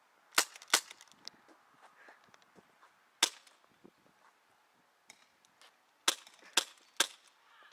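Airsoft pistol firing six sharp shots at uneven intervals: two close together near the start, one about three seconds in, and three in quick succession near the end.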